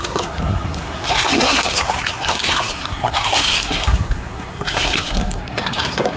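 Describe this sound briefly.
Spinning reel being cranked over low, steady water and wind rumble.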